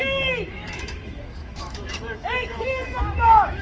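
Unintelligible shouted calls from people at a soccer match. A call comes about a second in, then several more in the second half, the loudest near the end.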